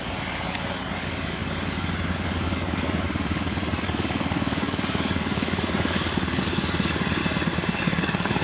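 Helicopter overhead, its rotor beat growing steadily louder, over the steady hum of a newly started 3-ton Ruud split-system heat pump's outdoor unit running.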